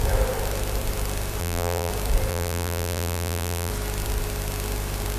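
Steady low hum and hiss of quiet room tone, with a soft low thump at the start and another about two and a half seconds in.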